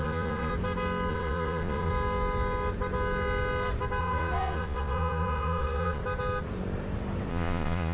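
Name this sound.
vehicle horn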